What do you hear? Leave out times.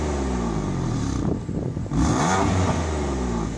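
2015 BMW M4 Coupe's twin-turbocharged straight-six, heard at its quad exhaust tips: idling.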